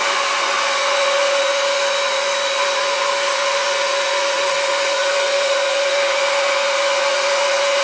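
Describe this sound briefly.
Patriot SG 550 electric paint sprayer's turbine blower running steadily, a continuous blower noise with a steady whine, as it powers the spray gun.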